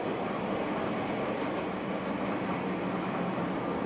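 Kanto Railway KiHa diesel railcar running along the track, heard from inside at the front of the car: a steady rumble of engine and wheels on rail with a low hum underneath.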